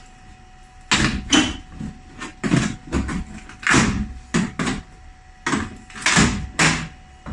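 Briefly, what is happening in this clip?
Irregular metallic knocks, scrapes and rattles of a refrigerator's sheet-metal back panel being pried loose with a hand tool, with a faint steady tone underneath.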